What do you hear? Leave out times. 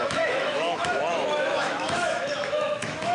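A basketball being dribbled, with sneakers squeaking on the gym floor in short sliding chirps, and voices calling out in an echoing gym.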